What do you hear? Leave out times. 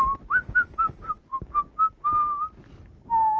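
A man whistling a tune through his lips: a string of short notes mostly around one pitch.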